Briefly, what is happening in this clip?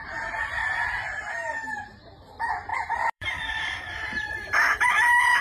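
Gamefowl roosters crowing: several long crows one after another.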